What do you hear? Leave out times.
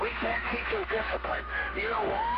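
Voices received over a two-way radio, talking without a break but not clear enough to make out, over a steady low hum.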